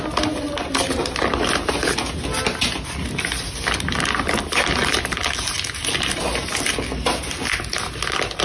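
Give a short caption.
Desi ghee melting in a heated iron kadhai, sizzling with small irregular crackles and pops.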